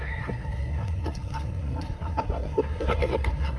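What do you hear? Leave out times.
Young chickens (cockerels) clucking softly: a steady run of short, low clucks, scattered and irregular.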